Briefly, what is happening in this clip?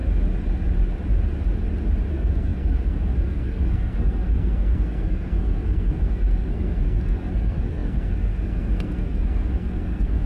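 Car driving along a street, heard from inside the cabin.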